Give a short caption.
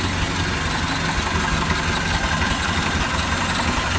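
1929 Ford AA truck's four-cylinder flathead engine idling steadily, with an even low pulse.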